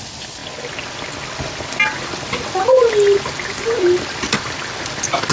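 Samosas deep-frying in hot oil, crackling and sizzling, while a metal slotted spoon is worked through the oil. There is a sharp clink about one and a half seconds in, and a short falling squeak-like tone a second later that comes again briefly.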